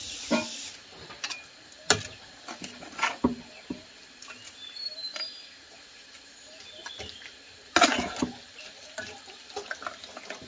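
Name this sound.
rooster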